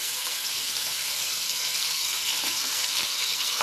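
Mutton chop pieces sizzling in hot oil in a pressure cooker as they go in: a steady, dense hiss, with a couple of faint clicks near the end.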